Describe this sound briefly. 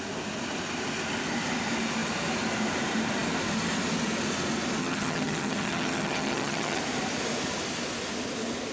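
EN57 electric multiple unit passing close by: the steady rumble and rush of its wheels on the rails swells as the train draws level.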